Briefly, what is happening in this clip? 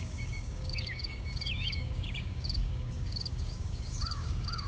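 Nature ambience: insects chirping in a fast, even pulse, with birds chirping over them and a steady low rumble underneath.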